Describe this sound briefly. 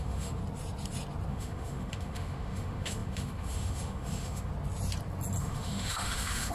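Paintbrush scraping and dabbing paint on a paper-plate palette, with faint light taps.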